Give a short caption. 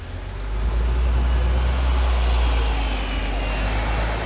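A heavy road vehicle passing close by.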